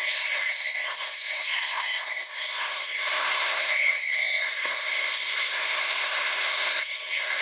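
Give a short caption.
Table-mounted wood router running with a high, wavering whine as a wooden board is fed against the bit to cut its edge, with brief breaks in the cutting.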